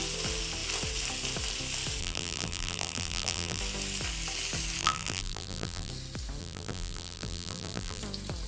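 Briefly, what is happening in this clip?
Masala-coated Indian mackerel sizzling in oil on a hot tawa.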